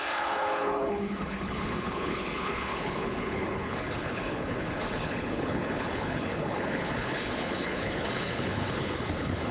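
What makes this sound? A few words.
freight train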